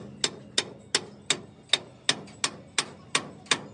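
Hammer tapping on the steel of a truck's hydraulic lifting cylinder: an even run of sharp metal-on-metal strikes, about three a second.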